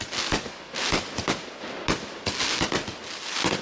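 Fireworks going off in a loud, irregular string of sharp bangs and pops, about a dozen in four seconds, some in quick pairs.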